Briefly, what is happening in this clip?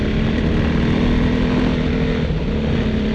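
Vehicle engine running under way, heard from on board, its pitch rising and falling again and again as it speeds up and slows, over steady road and wind noise.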